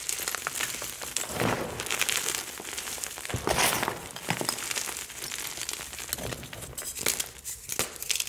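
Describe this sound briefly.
Bare hands crushing and crumbling Picsil chalk blocks into powder: a dense, irregular run of crisp crunches and crackles.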